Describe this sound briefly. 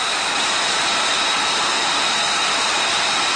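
Aircraft turbine engines running steadily at idle on the ramp: a loud, even rush of noise with a high, steady whine on top.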